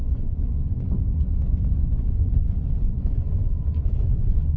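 Steady low rumble of a moving vehicle's road and engine noise, heard from inside the cabin.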